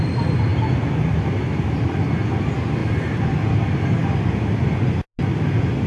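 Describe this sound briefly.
Steady low rumble of outdoor background noise, with no distinct event.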